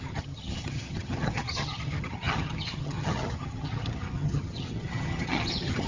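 Two dogs play-wrestling: panting and scuffling on paving stones, with a soft thump about four and a half seconds in.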